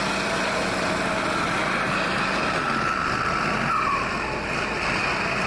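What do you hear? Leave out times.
Road traffic.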